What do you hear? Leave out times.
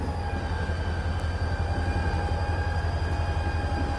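EMD GP40-2 diesel-electric locomotive approaching with its turbocharged 16-cylinder engine running: a deep pulsing rumble under a steady high whine.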